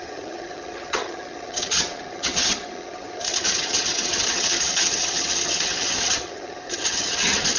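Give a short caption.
Stick (MMA) arc welding with a Daniu MINI MMA-200 inverter welder, a 2 mm electrode on 2 mm steel sheet at reduced current. The arc is struck in three short bursts.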